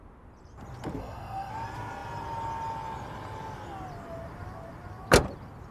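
Power tailgate of a Mercedes GLE 500e closing. A click about a second in, then the electric tailgate motor whines, rising in pitch and holding steady before dipping slightly. Just before the end comes a sharp, loud clunk, the loudest sound here, as the tailgate latches shut.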